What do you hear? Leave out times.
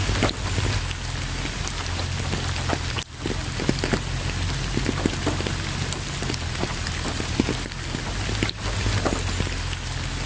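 Steady rain, a dense, even hiss of falling drops that dips for an instant a few times.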